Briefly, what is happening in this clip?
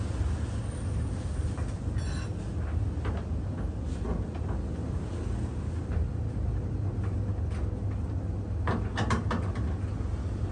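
Scattered metal clicks and clinks from a hand tool and sheet-metal parts on a commercial clothes dryer whose front panel is off.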